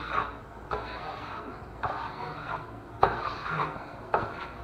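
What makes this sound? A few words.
drywall knife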